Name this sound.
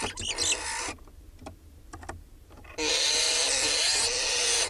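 barn owl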